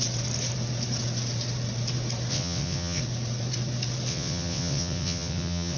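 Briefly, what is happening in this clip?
A steady low machine hum, with faint scattered clicks and small taps from someone eating.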